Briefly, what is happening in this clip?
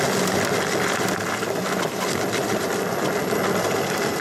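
Riding noise from an electric unicycle on a dirt trail: a steady rush of tyre on dirt and air moving past.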